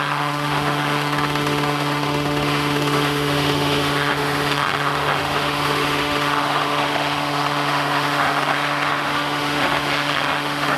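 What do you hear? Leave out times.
RotorWay kit helicopter hovering low, its main rotor and engine running steadily at a constant pitch.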